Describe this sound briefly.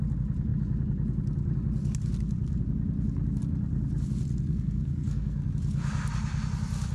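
Off-road vehicle engine running at a steady pace while riding.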